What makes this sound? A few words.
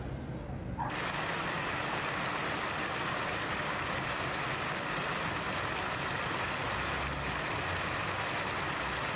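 ambient noise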